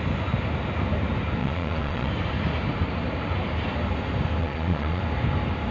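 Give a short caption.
Steady low rumble of a diesel-electric locomotive idling, mixed with wind buffeting the microphone.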